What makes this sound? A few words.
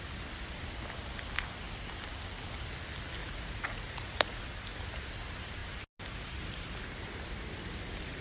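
rain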